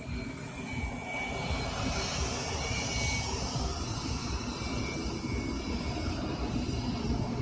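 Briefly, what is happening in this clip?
Twin jet engines of a Sukhoi Su-30 on its landing rollout, drag chute deployed: a loud, steady rumble with a thin, steady whine over it.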